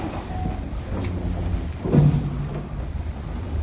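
Steady low rumble of room and handling noise, with a few faint clicks and a brief, faint murmur of a voice about two seconds in.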